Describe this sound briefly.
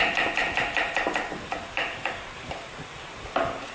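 Knife chopping garlic on a wooden chopping board: a few spaced chops.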